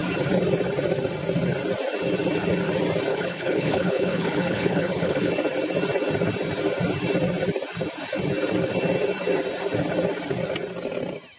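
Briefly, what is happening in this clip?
Electric hand mixer's motor running steadily at speed, its twin wire beaters whipping egg whites in a glass bowl, with a low hum and a high whine.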